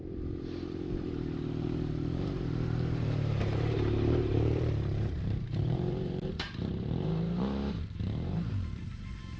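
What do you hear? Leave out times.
Large enduro motorcycle engine running under load on a gravel track, its revs rising and falling, with clattering from the bike and the ground.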